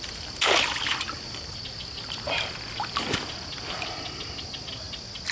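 Water splashing at a pond's edge: a splash about half a second in as the crawfish trap is dropped back into the water, then sloshing near the end as a bottle is dipped in and filled from the pond.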